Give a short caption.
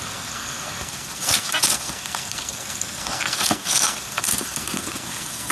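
Bamboo being chopped.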